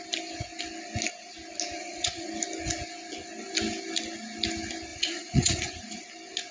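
Close-up eating sounds as rice and chicken are chewed: a string of small irregular wet clicks and lip smacks, the loudest about five and a half seconds in, over a steady low hum.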